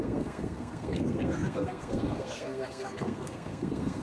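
Wind noise on the microphone, with indistinct chatter from nearby spectators.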